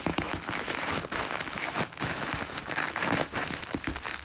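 Thin plastic packaging of a pack of sanitary pads crinkling and crackling irregularly as hands work the pack open.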